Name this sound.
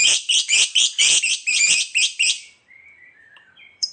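lovebird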